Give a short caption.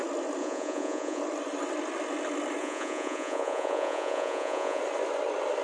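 JCB 3DX backhoe loader's diesel engine running steadily while it digs soil with the backhoe arm.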